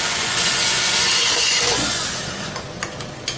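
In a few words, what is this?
cordless drill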